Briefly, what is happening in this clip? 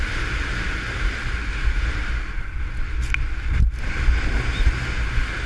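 Snowboard sliding and carving over groomed snow, a scraping hiss that builds as speed picks up, with wind buffeting the helmet-mounted camera's microphone.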